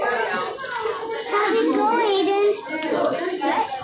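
Overlapping chatter of children's and adults' voices in a busy room, with a high child's voice loudest about two seconds in.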